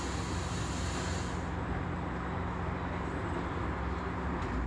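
Scania Omnidekka double-decker bus running along the road, a steady low engine hum heard from the upper deck. A hiss of air stops about one and a half seconds in, and the low engine rumble grows louder near the end.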